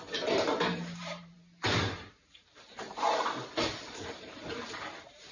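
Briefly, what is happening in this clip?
Clunks and knocks of tools and metal parts being handled at an opened boiler casing: about four sharp knocks spread through, with rustling and scraping between them.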